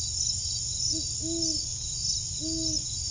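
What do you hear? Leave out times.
Night chorus of crickets: a steady, high-pitched trilling that pulses evenly.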